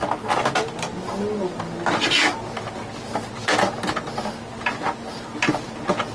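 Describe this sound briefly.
Irregular plastic clicks, snaps and short rattles from an HP Color LaserJet printer's covers and panels being opened and pulled off by hand.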